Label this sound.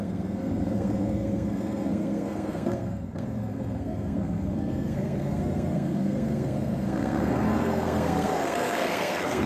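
motorcycle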